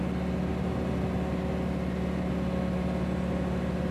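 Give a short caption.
Engine running steadily to drive the hydraulic crane arms of a container side-lifter trailer, its speed sagging and recovering a few times as the hydraulics take load. A few sharp knocks come through over it.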